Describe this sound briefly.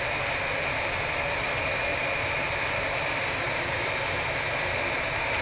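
Diode laser engraver running an engraving job: a steady mechanical hum and fan-like whir with no breaks.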